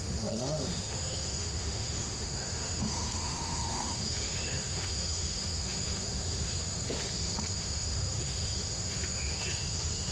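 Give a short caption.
Steady high-pitched insect chorus from the forest, a continuous drone at two pitches, with a low rumble underneath and scattered small clicks.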